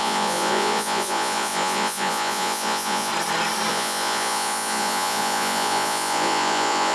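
Wells Index CNC milling machine cutting a diagonal groove into a wooden board with an end mill: the spindle runs with a steady whine over a hiss of cutting noise. A rapid high pulsing stops about halfway through.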